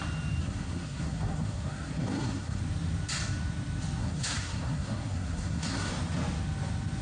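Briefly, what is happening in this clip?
Commercial kitchen at work: a steady low rumble.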